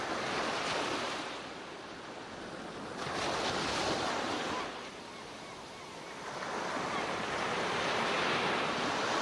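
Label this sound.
ocean waves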